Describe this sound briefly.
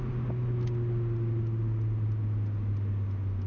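1995 Volkswagen Golf GTI Mk3's 2.8-litre 12-valve VR6 engine, fitted with a custom intake and, the owner believes, a deleted exhaust resonator, heard from inside the cabin while driving.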